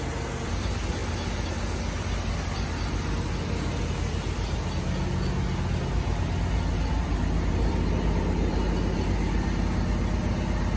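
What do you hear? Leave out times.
1973 Corvette's carbureted V8 running steadily on its first start after sitting for about three years.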